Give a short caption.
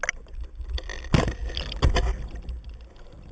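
Muffled underwater sound heard through a GoPro housing while swimming with a speargun: a low rumble of moving water with irregular swells of swishing noise and a few sharp knocks.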